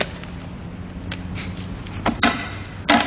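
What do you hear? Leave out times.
A few scattered small clicks and knocks over a faint low hum.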